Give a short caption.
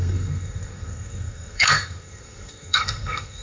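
Wooden pestle in a wooden mortar: a few scattered knocks.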